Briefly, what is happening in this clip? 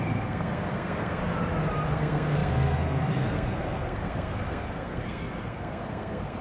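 Car engine and road-traffic noise heard from inside a car's cabin in city traffic.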